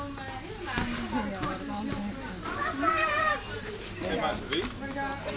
stolzembourg, old copper mine, tourist group
A group of dutch tourist exit the tunnel after a mine excursion. The sound of the plastic protection covers that they wear and their voices commenting the trip.
Stolzemburg, alte Kupfermine, Touristengruppe
Eine Gruppe von niederländischen Touristen verlässt den Tunnel nach einer Minenexkursion. Das Geräusch des Plastik-Schutzes, den sie tragen, und ihre Stimmen, die den Ausflug kommentieren.
Stolzemburg, ancienne mine de cuivre, groupe de touristes
Un groupe de touristes hollandais sort du tunnel après une excursion dans la mine. Le bruit des vêtements de protection en plastique qu’ils portent et leurs voix commentant la visite.
Project - Klangraum Our - topographic field recordings, sound objects and social ambiences
Stolzembourg, Luxembourg